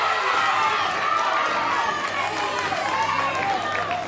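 A crowd of women's voices calling out and chattering over one another, several high-pitched shouts overlapping at once.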